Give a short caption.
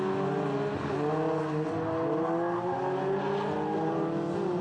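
Race car engines, among them a Peugeot 208 touring car, accelerating hard past the track, each engine rising in pitch through the gears and dropping back at the shifts, several cars overlapping.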